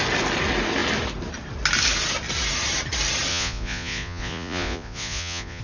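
A cardboard box is rubbed and turned on the floor for about two seconds. Then an aerosol can of two-part (2K) clear coat sprays in several short hissing bursts; the first, about one and a half seconds in, is the loudest.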